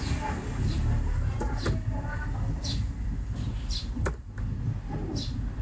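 A few sharp computer-keyboard key clicks as a date is typed, over a steady low background rumble.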